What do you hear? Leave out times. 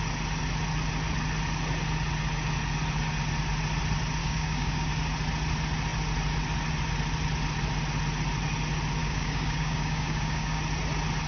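An engine idling steadily, a constant low hum with a faint steady higher tone above it.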